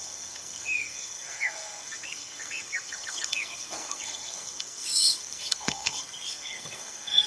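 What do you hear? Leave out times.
Songbirds at a feeder calling and chattering in short, quick, pitched notes, some in rapid runs, over a steady high-pitched insect drone.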